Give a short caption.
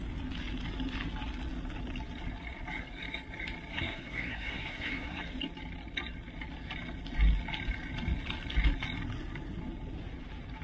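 Mountain bike tyres rolling over a dirt and gravel trail.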